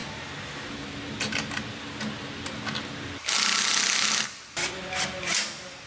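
Cordless impact driver running a bolt into the rear shock mount of a motorcycle frame: a loud burst of rapid hammering about a second long just under three and a half seconds in, several short bursts after it, and another long burst near the end.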